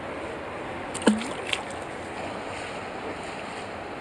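Steady rush of flowing creek water, with a short sharp knock a little over a second in and a smaller click about half a second later.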